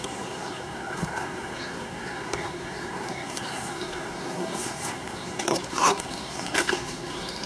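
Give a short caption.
Ring-pull ration tin being opened by hand.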